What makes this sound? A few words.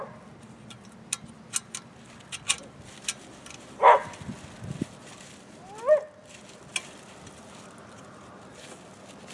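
dog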